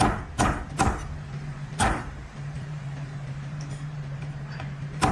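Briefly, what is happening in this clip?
A cleaver chopping a raw whole chicken on a thick round wooden chopping block.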